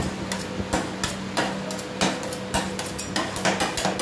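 Flat metal spatulas chopping and scraping ice cream mix on the stainless-steel cold plate of a rolled ice cream machine, making irregular sharp clacks several times a second. A steady low hum runs underneath.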